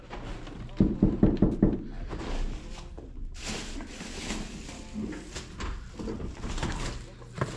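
A quick run of knocks on a wooden apartment door about half a second in, followed by rustling and handling noise from the grocery bag and clothing.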